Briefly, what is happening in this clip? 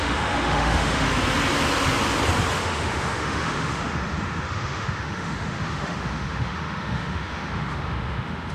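A vehicle passing on the road.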